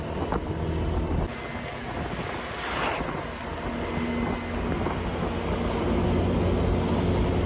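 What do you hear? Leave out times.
A road vehicle driving on an asphalt road: steady engine hum with tyre and road noise.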